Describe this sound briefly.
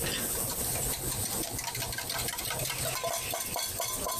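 Scallion pancake frying in oil on a metal griddle, sizzling steadily, with a metal spatula scraping and clicking against the pan.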